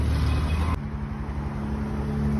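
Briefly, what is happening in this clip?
Busy street traffic with a heavy engine rumble.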